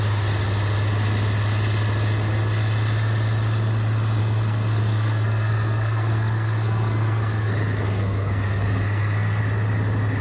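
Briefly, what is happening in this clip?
Heavy truck engine running steadily, a loud, even low drone.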